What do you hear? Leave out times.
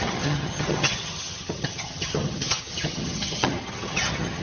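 Cobra 2100 case erector running through its cycle.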